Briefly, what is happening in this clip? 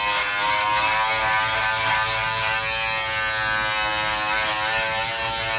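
Braun 6-in-1 electric shaver running with a steady buzz whose pitch wavers and dips now and then.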